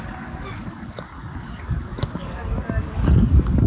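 Scattered sharp knocks and taps of a football being kicked and players running on artificial turf, with a low rumble building up near the end.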